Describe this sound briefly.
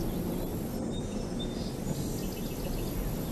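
Outdoor ambient noise.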